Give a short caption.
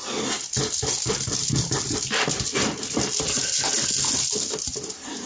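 A paintbrush scrubbing PVA glue onto the inside of a plastic tub in quick, irregular strokes.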